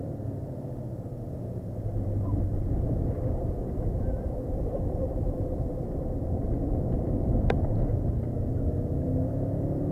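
Car engine and tyre/road noise heard from inside the cabin while driving at speed: a steady low rumble that gets louder about one and a half seconds in. A single sharp click about seven and a half seconds in.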